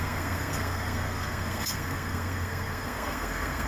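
Tour bus engine and road noise heard from inside the cabin: a steady low drone under a rushing haze. There is a single sharp click about two seconds in, and the engine note drops lower a little after three seconds.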